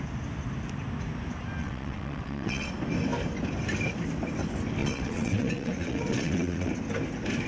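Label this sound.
tram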